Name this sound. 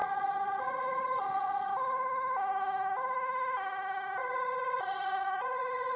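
ambulance siren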